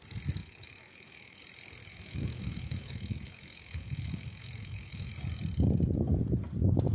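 Bicycle riding along a paved path: wind buffeting the microphone as an uneven low rumble over a steady hiss from the tyres and air. The buffeting gets louder about six seconds in.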